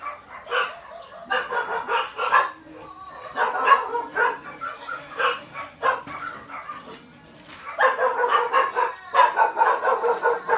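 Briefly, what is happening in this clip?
Dogs barking over and over in short, repeated barks.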